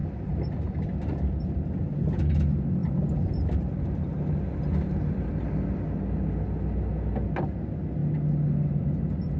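Semi-trailer truck's diesel engine running steadily, heard from inside the cab over road noise while driving, with a sharp click about seven and a half seconds in.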